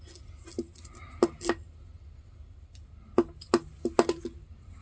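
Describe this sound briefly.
Hand saddle-stitching a leather sheath with two needles: waxed thread drawn through the stitching holes.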